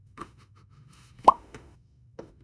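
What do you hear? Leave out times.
A canvas board and a sheet of drawing paper being handled on a desk: scattered taps and knocks as they are picked up and set down.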